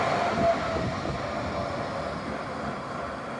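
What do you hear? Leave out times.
Leipzig NGTW6 "Leoliner" tram passing underneath and running away along the track, its motors and wheels fading steadily.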